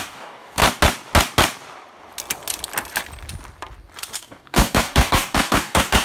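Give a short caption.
Semi-automatic pistol fired rapidly on a timed practical-shooting stage: strings of quick shots, mostly in close pairs.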